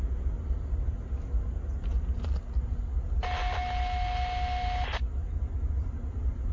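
Steady low rumble of a diesel freight train approaching slowly at a distance. About midway, a hiss with a steady whistle-like tone sounds for under two seconds and cuts off suddenly.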